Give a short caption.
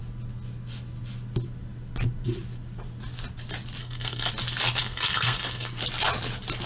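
Trading card pack wrapper torn open and crinkled by hand. A few light clicks come first.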